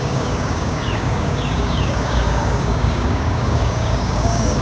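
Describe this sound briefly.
Outdoor insect chorus: a steady buzzing background.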